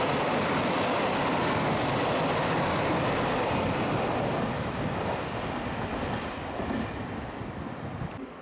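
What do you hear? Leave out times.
Trains at a station.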